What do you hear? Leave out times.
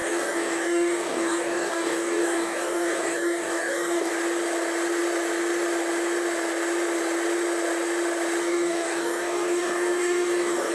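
Electric mixer with twin beaters running at one steady speed, beating margarine, sugar and egg yolks for a cake batter: a constant motor whine with one strong, even hum.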